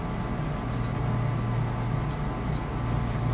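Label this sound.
background hum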